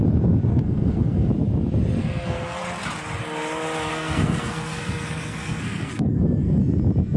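Wind buffeting the microphone, then a snowmobile's two-stroke engine running as the machine passes close by, its pitch shifting as it goes. The engine sound cuts off abruptly near the end, back to wind noise.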